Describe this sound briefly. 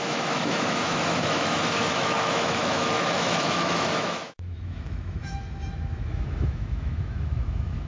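Long-reach demolition excavator at work: its engine and hydraulics run steadily with a whine, over the crunching and grinding of concrete being pulled down, with sharp knocks now and then.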